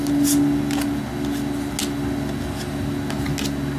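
Trading cards handled and flipped through by hand: light clicks of card stock, a brief rustle about half a second in and a sharper tick about two seconds in, over a steady low hum.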